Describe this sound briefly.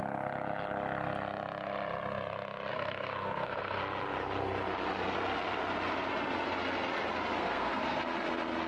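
Helicopter flying over.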